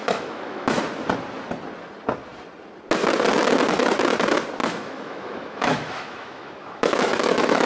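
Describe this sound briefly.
Aerial fireworks display.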